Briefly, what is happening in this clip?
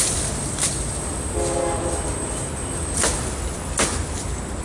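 Machete swung through overgrown brush and weeds: sharp swishing chops, about six of them, coming in rough pairs.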